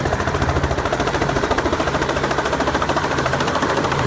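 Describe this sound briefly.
Robinson R44 helicopter's rotor and piston engine running as it comes in, hovers low and settles onto the helipad.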